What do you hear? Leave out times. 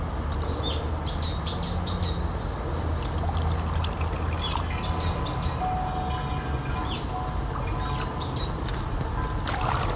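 Small birds calling in the trees.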